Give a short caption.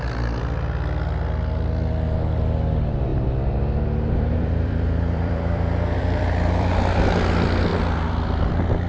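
Engine of the vehicle the camera rides on, pulling along the road.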